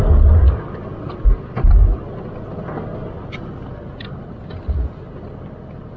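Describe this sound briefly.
Off-road vehicle driving over rough trail: a steady low rumble broken by heavy thuds and jolts, with scattered clicks and rattles.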